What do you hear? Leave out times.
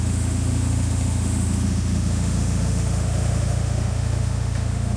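Mitsubishi Lancer Evolution VIII's turbocharged 2.0-litre 4G63 inline-four idling steadily through an aftermarket muffler, a low even exhaust note. After a cut it goes quiet apart from a thin high steady tone and a few clicks.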